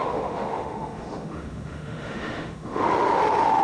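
A man's breathing during a slow mobility exercise: a long, fainter breath at first, then a louder, longer one about three seconds in.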